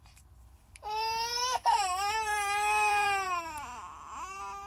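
A two-year-old toddler crying: one long, loud wail starts about half a second in and breaks briefly once. Near the end it drops in pitch and tails off into a shorter sob.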